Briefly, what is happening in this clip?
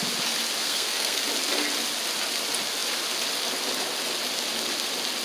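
Heavy downpour pouring steadily onto pavement and parked cars, a dense, even hiss with a few light knocks.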